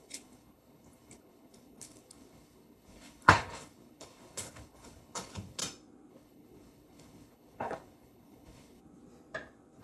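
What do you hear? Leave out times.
Metal tongs knocking and scraping against a cast iron skillet.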